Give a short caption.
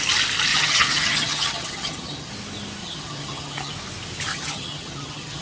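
Water splashing and trickling in an aluminium basin as raw pork is washed by hand.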